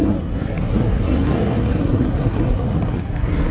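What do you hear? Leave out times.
Dirt bike engine running under way, its revs rising and falling as the rider rides the track, with steady wind rumble on a helmet-mounted camera's microphone.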